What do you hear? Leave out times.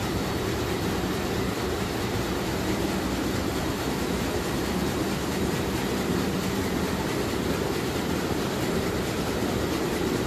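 Sulzer 6RTA62 six-cylinder two-stroke slow-speed marine diesel main engine running at full speed, heard up close in the engine room: a loud, steady mechanical din with a low hum.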